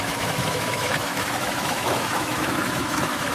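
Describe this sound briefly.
A 3D-printed RC snow blower's electric motor and Traxxas-differential gearbox whine steadily while its auger pumps water out through the chute, and the jet gushes and splashes into a plastic tub.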